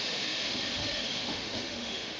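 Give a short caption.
Deutsche Bahn InterCity coaches rolling past along the platform: a steady rumble of wheels on rail with scattered clicks over the rail joints and a faint wheel squeal.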